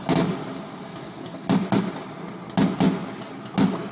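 Fireworks shells bursting in the sky, heard from a distance: a string of about eight sharp bangs at irregular intervals, several in quick pairs, each trailing off briefly.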